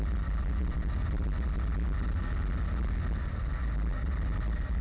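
Yamaha Sniper 150 single-cylinder motorcycle cruising at steady speed, engine running evenly with no revving, under a heavy low rumble of wind on the microphone.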